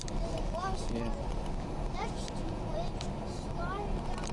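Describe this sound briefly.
Steady road and engine rumble inside a moving car's cabin, with scattered sharp clicks and faint snatches of voices.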